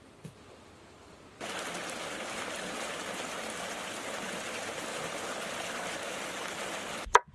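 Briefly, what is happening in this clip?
Meat cleaver chopping peeled squash into slices on a wooden cutting board.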